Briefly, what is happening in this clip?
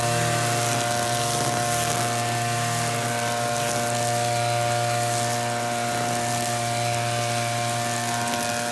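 Petrol brush cutter engine running steadily while its trimmer line cuts tall grass.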